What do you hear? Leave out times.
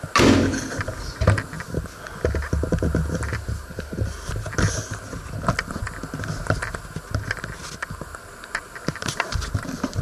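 Rumbling and rubbing from a handheld camera being moved about, mixed with irregular knocks and clicks.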